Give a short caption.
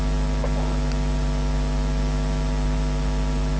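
Steady low electrical mains hum with a stack of overtones, unchanging throughout.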